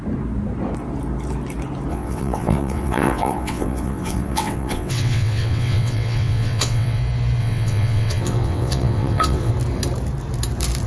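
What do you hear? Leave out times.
Oatmeal pancake batter being handled and the pancakes frying in a nonstick pan. First come a few knocks of a bottle and cap on the counter.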